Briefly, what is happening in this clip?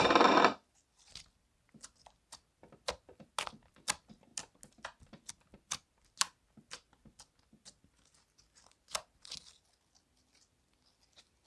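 Hands kneading and squeezing slime mixed with small foam beads: a run of sharp clicks and crackly pops as the slime is pressed and pulled.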